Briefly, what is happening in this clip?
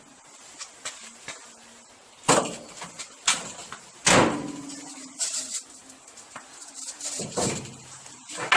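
A series of knocks and clunks from handling a microwave kiln: it is lifted out of a microwave oven and set down.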